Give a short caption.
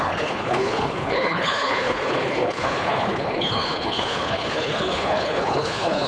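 Badminton play in a large gym: sneakers squeaking and feet landing on the hardwood court, with racket strikes on the shuttlecock, over a steady chatter of voices echoing in the hall.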